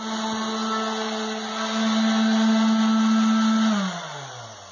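Corded electric random orbital sander running steadily while sanding a ceiling overhead. About four seconds in it is switched off, and its hum falls in pitch and fades as the motor spins down.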